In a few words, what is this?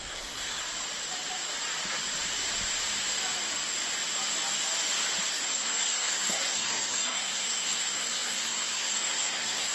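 stove burner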